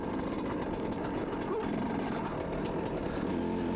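Two-stroke dirt bike engine running steadily as the bike rides along a snowy trail.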